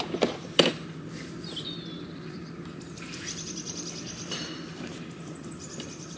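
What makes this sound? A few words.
yard work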